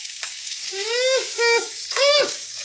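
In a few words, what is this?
frying pan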